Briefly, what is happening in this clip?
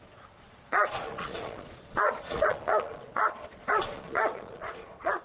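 Dog barking at a handler during protection training.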